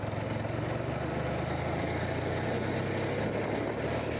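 Honda Crosstourer's V4 engine running steadily under way, heard from the rider's seat along with road and wind noise.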